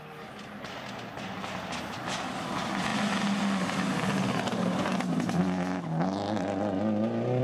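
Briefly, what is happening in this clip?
Subaru Legacy rally car engine at full throttle, its pitch climbing and dropping at each gear change, with a deep dip and climb again as it slows for a bend. Heard over several passes that break off abruptly.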